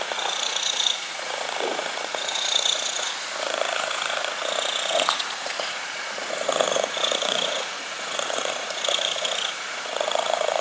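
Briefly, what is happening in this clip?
Black kitten purring close up while being stroked.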